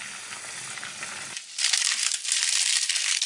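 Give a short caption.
Food sizzling and frying in a pan, a steady crackling hiss heard in several short segments.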